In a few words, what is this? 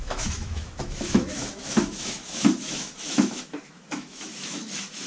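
paint roller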